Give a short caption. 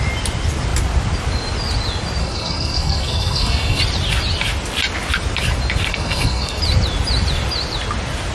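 Small birds singing and chirping on and off over a low rumble, with a few sharp clicks.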